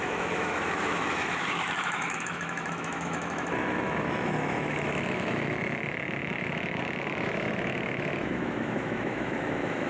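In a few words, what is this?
traffic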